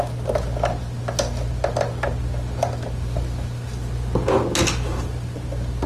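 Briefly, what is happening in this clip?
Light clicks and scratches of small plastic and metal RC crawler parts being handled as a coil-over shock absorber is fitted to the suspension.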